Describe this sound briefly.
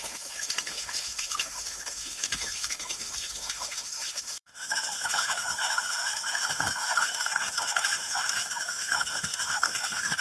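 Water from a DIY bucket pond filter's outlet pipe pouring in a steady stream and splashing into the pond's surface.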